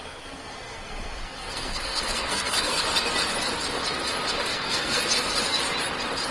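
Heavy machinery running with a dense, continuous metallic rattle and clatter over a low rumble. It gets louder about a second in.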